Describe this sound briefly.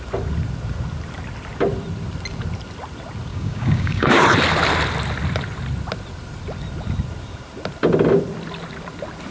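Low, steady rumble of a slowly moving game-drive vehicle.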